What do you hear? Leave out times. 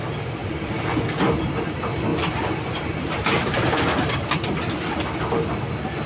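Racing pigeons cooing in a loft, with a few brief knocks and rustles from the birds or the pen.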